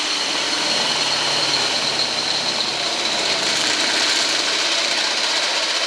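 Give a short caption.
Cordless drill boring a 12 mm hole through a steel scrub-bar bracket and tube.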